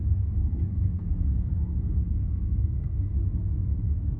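Steady low rumble inside the cabin of an Airbus A340-300 airliner rolling out along the runway after landing: wheels on the runway and the engines running, with a faint steady high tone above it.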